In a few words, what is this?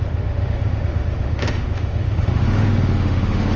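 motorcycle engine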